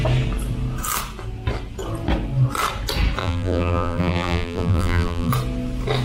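Raw broccoli being chewed, with a string of irregular crisp crunches about half a second to a second apart.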